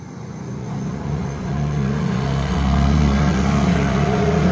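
A motor vehicle's engine that grows louder over the first three seconds, then holds at a steady level.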